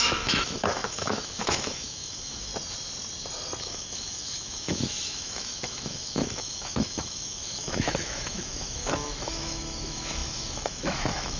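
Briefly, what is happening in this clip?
Crickets chirping steadily in a high, even hiss, with scattered sharp knocks and clicks over it.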